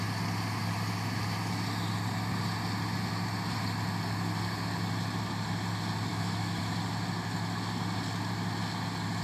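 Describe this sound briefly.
Heavy diesel engine of a coal surface miner running steadily under load as the machine cuts along the coal seam, a constant low hum with a dense grinding noise over it.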